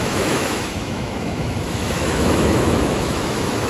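Small ocean waves breaking and washing up a sandy beach, the surf swelling a little past the middle.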